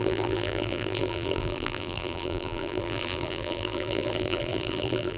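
Tap water running steadily into a container, filling it for a powdered electrolyte drink for chickens, with a low steady hum beneath it.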